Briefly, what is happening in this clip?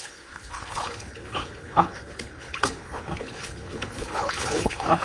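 Water sloshing and splashing faintly in a plastic tub as a small dog is lowered into it, with scattered short splashes.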